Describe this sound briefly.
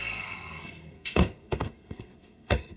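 Handling noises as hands work at the cable connectors inside an opened monitor's metal frame: about half a dozen sharp clicks and knocks, scattered.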